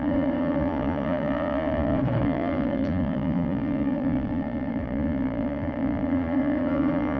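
Audi R8 race car's V10 engine at high revs in fourth gear, heard from inside the cockpit, its pitch rising and falling gently as the car accelerates and brakes through the corners.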